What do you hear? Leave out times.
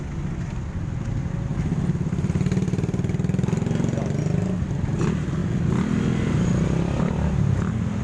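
Traffic in a jam: engines of cars, motorcycles and trucks running close by.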